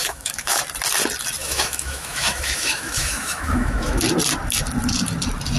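White paper wrapping and masking tape being torn and crinkled by hand while unwrapping a newly chromed bumper part, with two sharp rips about half a second in and lighter crackling after. A low rumble comes in during the second half.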